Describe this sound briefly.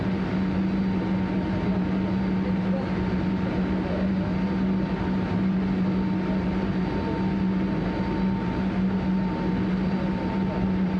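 Kintetsu 1420 series VVVF-inverter electric train running at a steady speed, heard from on board: a continuous rumble with a strong low hum and a fainter higher tone, both held at one pitch.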